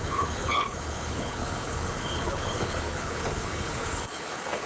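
Chepe passenger train running on the rails: a steady rumble and rattle, with a couple of short high squeals in the first second. The low rumble eases near the end.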